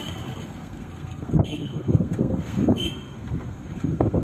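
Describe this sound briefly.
Wind buffeting the microphone and road rumble from a moving vehicle, heard through an open window, loud and gusting unevenly.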